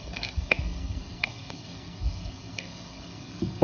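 A metal spoon scraping out a pot of soft boiled lentils and tapping against its rim, giving a few sharp clicks. A louder, duller knock comes near the end as the pot is set down.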